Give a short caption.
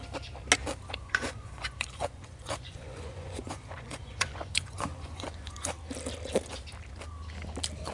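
Close-miked chewing of crisp beef tripe salad and raw vegetables: many sharp crunches and bites, one after another, with wet chewing sounds between them.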